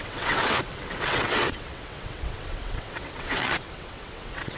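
Sledgehammer blows smashing a CRT television's plastic cabinet and glass, played backwards: three hits, each swelling up and cutting off abruptly.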